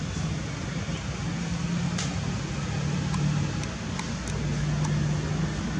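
Steady low rumble of outdoor background noise, with a hum that swells and fades and a few brief sharp clicks scattered through it.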